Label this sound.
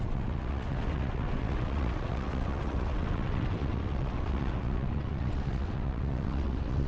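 wind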